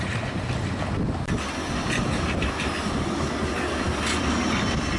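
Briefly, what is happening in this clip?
Bombardier Flexity 2 trams running past on street track.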